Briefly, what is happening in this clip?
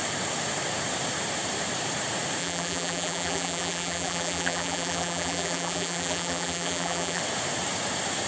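Wide, low creek waterfall spilling over rock ledges into a pool: a steady, unbroken rush of falling water.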